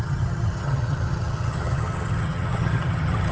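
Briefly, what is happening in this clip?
Diesel engine of a small crawler bulldozer running steadily as it pushes dirt, a low even engine hum.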